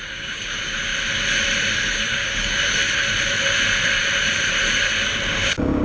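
Motorbike riding along at speed: steady engine and wind noise on the helmet camera, growing louder over the first couple of seconds. Near the end it cuts suddenly to a different motorbike's engine running with a steady low hum.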